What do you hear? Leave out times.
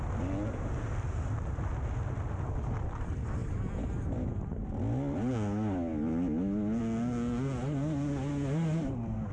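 TM 300 two-stroke motocross bike ridden hard, its engine revving up and down over and over as the throttle is opened and shut.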